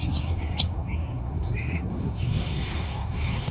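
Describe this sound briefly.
Young turkey poults peeping: many short, high calls repeated throughout, over a steady low rumble, with a few sharp clicks here and there.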